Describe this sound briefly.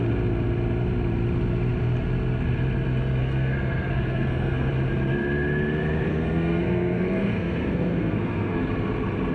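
Motorcycle engine running at low speed.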